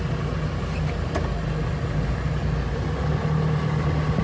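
Car driving, a steady low engine and road rumble, with one sharp click about one and a half seconds in.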